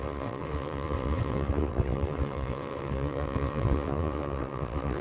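A vehicle's engine running steadily while riding along a road, with wind blowing on the microphone.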